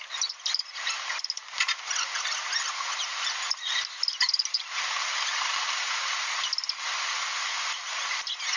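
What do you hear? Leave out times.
A metal hand tool scraping and trimming formica laminate along slots in a laminated shelf board, in irregular runs of short squeaky strokes over a steady hiss.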